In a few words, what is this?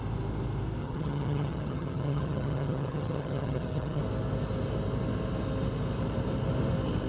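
excavator engine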